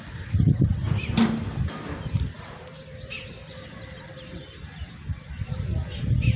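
Outdoor rural ambience: a few short bird chirps over a low, uneven rumble on the microphone, which swells about half a second in and again near the end.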